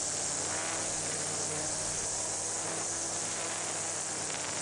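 String trimmer running steadily at high speed, its line whipping into thick, overgrown grass at a sidewalk edge. It makes a loud high hiss over a steady motor drone.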